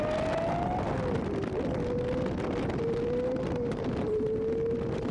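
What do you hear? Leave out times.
A car engine accelerating and easing off over and over.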